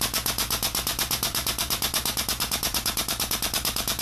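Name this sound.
hydraulic pump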